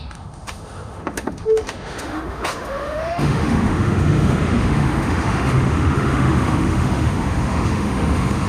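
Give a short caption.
A few faint clicks from the plastic door latch of a dog crate.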